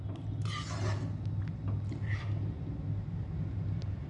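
Metal spoon stirring chicken curry in a steel kadai: a few short scrapes against the pan and light clinks, over a steady low hum.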